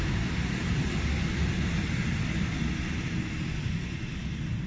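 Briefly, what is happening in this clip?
Freight train of tank wagons rolling past on the rails: a steady rumble of wheels on track that slowly fades as the last wagon goes by and the train moves away.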